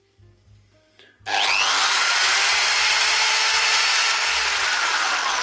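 Ferrex 610 W corded hammer drill running free, with nothing in its keyless chuck, on its lowest speed setting. It starts suddenly about a second in, spins up, runs steadily, and begins to wind down near the end.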